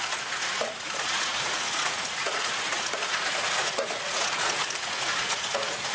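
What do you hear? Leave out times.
Large Lego ball-transport machine (Great Ball Contraption) running: many small plastic balls rolling and clacking through its ramps, chutes and motor-driven Lego mechanisms, a dense, steady clatter of countless small clicks.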